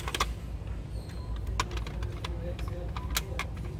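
Glass nail polish bottles clinking against each other and the plastic shelf as they are picked up and set down: a handful of sharp, separate clicks over a low steady store hum.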